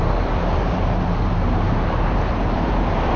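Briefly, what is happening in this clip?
Caterpillar C7 7.2-litre turbo diesel of a Blue Bird All American school bus idling steadily.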